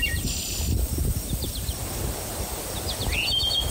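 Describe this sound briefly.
Knife cutting through firm watermelon rind on a wooden board, a run of short crisp chops and knocks, with birds chirping now and then.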